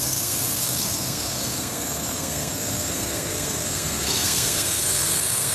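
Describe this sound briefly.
Plastic recycling pelletizing line running: a steady mechanical hum under a loud airy hiss.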